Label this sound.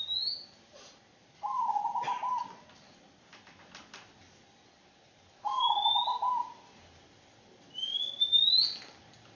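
dove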